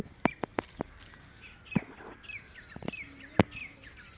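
A dog's metal chain clinking in short, sharp clicks as the dog shifts on the grass, thickest in the first second and scattered after. From about two seconds in, a bird chirps in short falling notes, a few a second.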